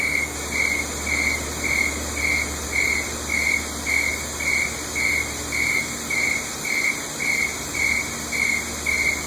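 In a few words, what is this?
cricket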